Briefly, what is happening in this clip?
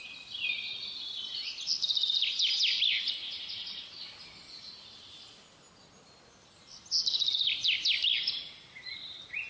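A small songbird singing.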